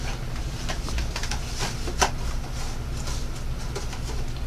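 Small plastic-packaged cable accessory being handled and fiddled with: scattered light clicks and rustles of plastic, over a steady low hum.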